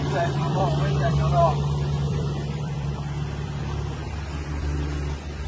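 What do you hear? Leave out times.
Engines of small rigid inflatable patrol boats running at speed over open water, mixed with wind and spray.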